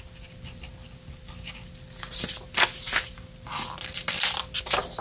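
Pen scratching faintly as it writes on a paper worksheet, then paper rustling as the sheet is moved and a picture book's page is handled and turned, with the sharpest rustle a little past the middle.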